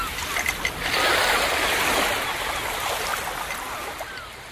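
Small waves washing and lapping on a sandy beach, a steady hiss of water that gradually fades away, with a few faint short chirps over it.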